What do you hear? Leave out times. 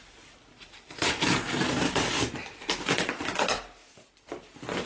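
A cardboard shipping box being opened.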